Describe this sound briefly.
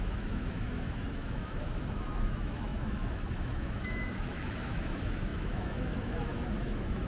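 City street ambience: a steady hum of road traffic with voices of passers-by mixed in.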